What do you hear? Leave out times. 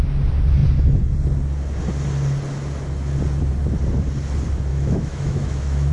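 Wind buffeting the microphone over the steady low drone of a ferry's engines and the rush of sea water past the moving hull.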